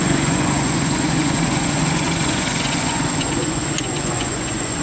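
A small engine running steadily, its hum easing slightly, with a single sharp click about four seconds in.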